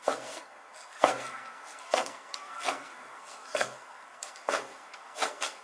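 Chinese cleaver chopping pork belly into small dice on a wooden chopping board: about nine separate, unevenly spaced chops, each a sharp knock of the blade on the board.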